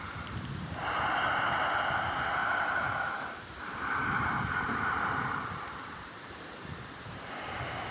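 Slow, deep breathing heard close up: long rushing breaths in and out, each lasting about two to three seconds, with short pauses between them.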